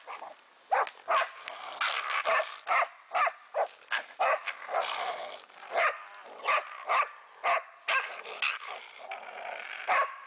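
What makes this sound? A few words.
dog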